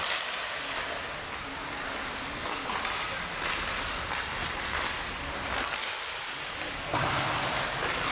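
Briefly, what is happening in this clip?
Ice hockey warmup on an indoor rink: steady scraping of skates on the ice with frequent sharp cracks of pucks struck by sticks and hitting the boards.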